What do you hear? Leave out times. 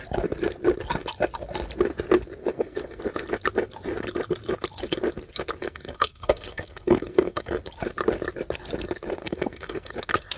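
Close-miked chewing of wet white chalk coated in a creamy paste: a dense, continuous run of crunching and wet, squelching clicks.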